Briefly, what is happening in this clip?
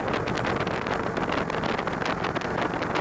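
Touring motorcycle's engine running steadily at freeway cruising speed, heard from the rider's seat.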